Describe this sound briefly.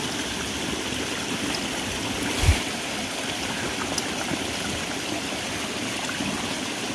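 Small creek running steadily, with a few scattered clicks and knocks.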